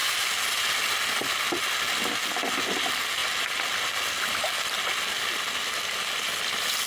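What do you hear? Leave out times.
Chicken curry sizzling in a steel wok over a wood fire, with a metal ladle stirring and clicking against the pan.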